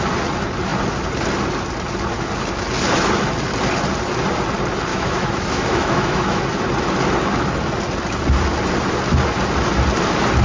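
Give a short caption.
Heavy rain pelting a car's windshield and body, heard from inside the car as a steady wash of noise.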